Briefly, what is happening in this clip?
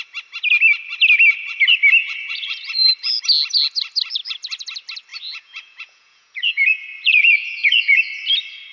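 American robin and vesper sparrow singing.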